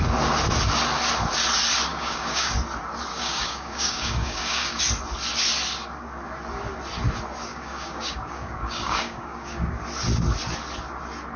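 A thin disposable barber's cape (dust cloth) rustling as it is shaken out and draped over a seated customer, loudest in the first half, then softer rustles and a few low bumps as it is settled and fastened at the neck.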